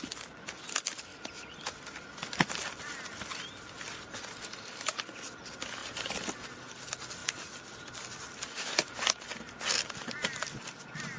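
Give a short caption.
Strawberries handled in a thin plastic punnet: irregular crinkles and clicks of the plastic as berries are moved about and their leafy tops plucked off.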